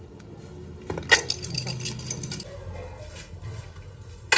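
Small metal parts clinking and rattling for about a second and a half, then a single sharp metallic knock near the end.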